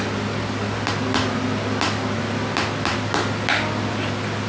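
A plastic Snappy Tray, its nozzle set in the mouth of a small glass glitter jar, tapped to knock the glitter through: about nine sharp, irregular taps.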